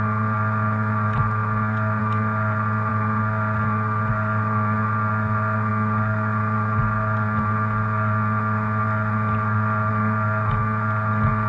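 Motor of a modified RC Atlantic tug boat running at a steady speed, a constant whine over a low hum. A few short low thumps break in.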